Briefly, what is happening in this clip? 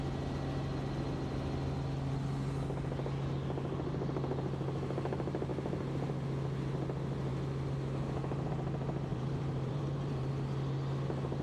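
Helicopter engine and rotor heard from inside the cabin in flight: a loud, steady drone with a strong low hum.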